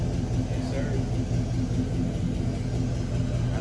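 Chevrolet Caprice Brougham's engine idling with a steady, pulsing low rumble through its exhaust, which is only loud once it gets gas.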